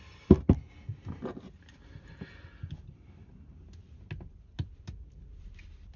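Scattered clicks and knocks of hands working a hot, softened hose onto a plastic push-fit plumbing adapter, with one sharp knock just under half a second in.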